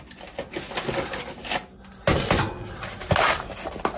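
Rummaging and handling of small objects: soft clicks and rustles, with two louder clattering rustles about two and a half and three and a half seconds in.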